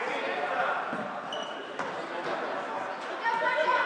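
Floorball game in an echoing sports hall: players' voices calling across the court, with a sharp click of a stick striking the ball about halfway through.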